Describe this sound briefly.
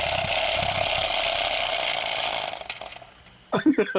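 Clockwork spring motor inside a small plastic wind-up 'Thing in a Box' toy buzzing as it unwinds, vibrating the box.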